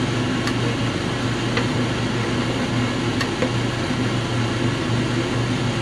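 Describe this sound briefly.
Steady machine hum, with a handful of light clinks from a utensil tapping a saucepan of simmering oden as it is stirred.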